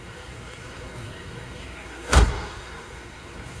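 A single heavy thump of a 2005 Spyker C8's scissor door shutting, about two and a half seconds in, over a faint steady room hum.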